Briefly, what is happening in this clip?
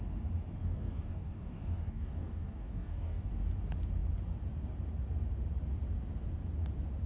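Steady low road and engine rumble heard inside a car's cabin as it drives on a freeway, with a few faint clicks.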